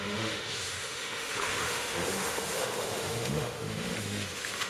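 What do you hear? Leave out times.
Rally hatchback's engine revving hard, its pitch climbing and dropping several times as the driver works through the gears, with tyre noise on loose gravel and mud.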